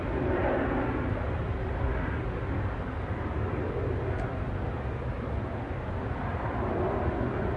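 Business jet's engines as it climbs away after takeoff: a steady, dense rumble that slowly fades.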